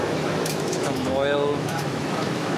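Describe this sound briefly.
Busy noodle-shop hubbub: overlapping voices, with scattered clinks of metal utensils and china bowls.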